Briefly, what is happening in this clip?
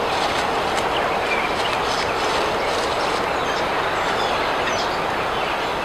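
Steady outdoor background noise, with a few faint high chirps and ticks scattered through it.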